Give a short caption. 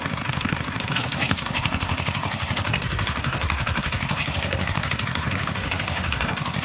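Kubota walk-behind two-wheel tractor's single-cylinder diesel engine running steadily with an even beat, working under load as it drags steel cage wheels and a harrow through paddy mud.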